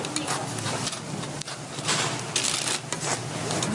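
Hotteok sizzling in oil on a flat metal griddle, with sharp clicks of metal tongs tapping the griddle; the sizzle swells about two seconds in.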